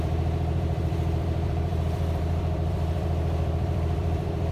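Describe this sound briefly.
Boat engine running steadily, a low, even drone heard from on board the moving boat.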